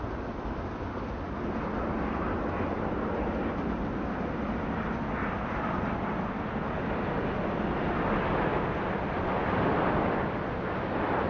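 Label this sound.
jet airliner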